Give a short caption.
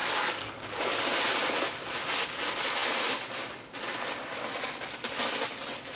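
Gift wrapping crinkling and rustling in uneven bursts as a wrapped parcel is handled and unwrapped by hand.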